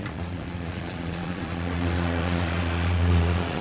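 A low, steady motor hum that grows louder about two seconds in and eases off near the end.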